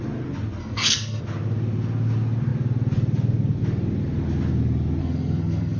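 Sun conure giving one short, sharply rising squawk about a second in, over a steady low hum.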